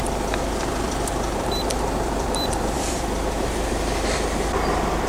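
2009 Ford Fiesta's engine idling steadily, heard from inside the car, with two short high beeps about two seconds in.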